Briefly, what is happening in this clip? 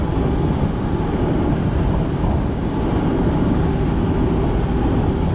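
Helicopter running, a loud, steady rotor and engine noise.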